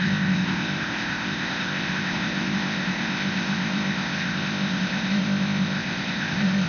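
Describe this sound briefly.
Light-aircraft piston engine and propeller droning steadily in flight, with wind rushing over a wing-mounted camera.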